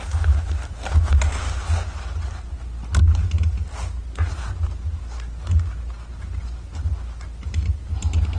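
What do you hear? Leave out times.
Irregular small taps, clicks and light thumps of paper and a hand tool being handled on a desk as stitching holes are made along a journal's paper spine.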